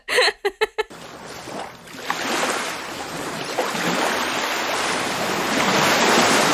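A quick run of short blips for about a second and a half, then a steady rushing hiss like surf or wind that swells slightly toward the middle.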